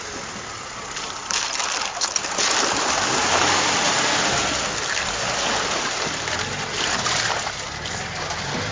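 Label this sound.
car engine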